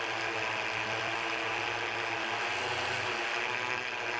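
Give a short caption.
Jetson One electric multirotor's eight brushless motors and propellers running in flight, heard close up as a loud steady hum with many tones.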